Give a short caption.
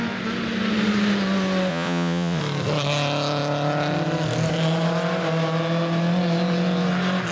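Rally car engines revving hard, the pitch climbing and dropping again and again through gear changes.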